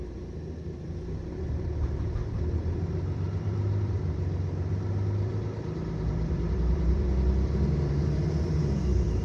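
Mercedes-Benz Citaro O530 city bus engine running under way, heard from inside the passenger cabin as a low rumble. It gets louder in two steps, about one and a half seconds in and again about five and a half seconds in, as the engine note shifts.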